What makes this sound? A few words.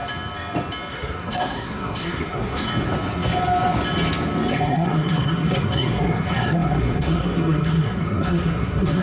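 tram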